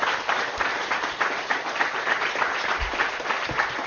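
Audience applauding steadily, dense overlapping hand claps at the close of a lecture.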